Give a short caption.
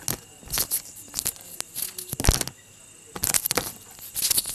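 Hot Wheels blister pack being torn open by hand.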